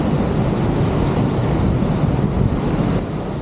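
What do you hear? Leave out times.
Waterfall pouring close by: a loud, steady rush of falling water.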